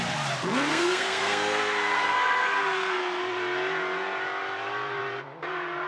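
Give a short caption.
Drift car's engine held at high revs with tyres screeching under it.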